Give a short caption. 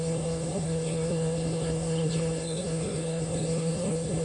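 Bird calls.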